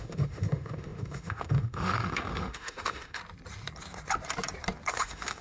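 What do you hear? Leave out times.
Irregular clicks, knocks and scrapes of a spark plug socket on a long extension and a gloved hand working in the cramped space beside a boxer engine, as the rear spark plug is put in by hand.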